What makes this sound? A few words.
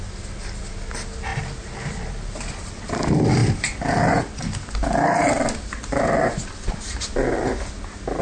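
dog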